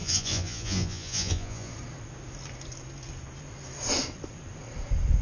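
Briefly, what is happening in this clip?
Knife cutting and scraping through a zander on a wooden cutting board: many short rasping strokes, with a few dull knocks of the fish and blade against the board.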